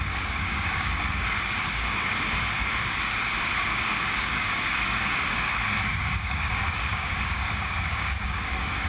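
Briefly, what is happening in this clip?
Honda Transalp V-twin motorcycle riding along a gravel road: the engine running under way beneath heavy wind rush on the camera microphone and the hiss of tyres on loose gravel.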